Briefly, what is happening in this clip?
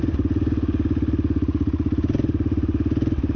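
Yamaha Raptor 700 quad's single-cylinder four-stroke engine running steadily as it is ridden over dirt. The revs rise and fall with the throttle, with several sharper surges along the way.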